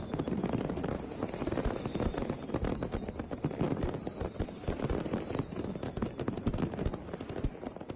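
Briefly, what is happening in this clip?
Dense barrage of fireworks: a continuous rapid crackle of many rapid bangs and pops from several rockets and firecrackers going off at once, with no break.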